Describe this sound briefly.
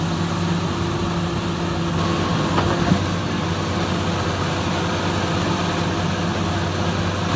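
Komatsu excavator's diesel engine running steadily while the boom and bucket dig in wet mud.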